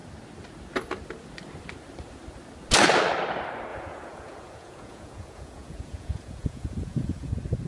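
A single 5.56 mm rifle shot from an LWRC M6A2 piston AR with its adjustable gas block on the third setting, about three seconds in, echoing away over a second or so. A few light clicks of handling come before it. No follow-up shot: the rifle fails to cycle, which the shooters take for a gas issue.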